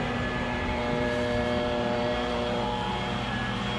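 Handheld leaf blower running at a steady pitch, blowing leaves and debris off a boat deck.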